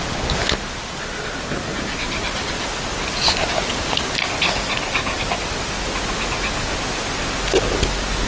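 Small terrier panting and moving about on carpet, with a sharp click about half a second in and a few softer clicks and knocks later.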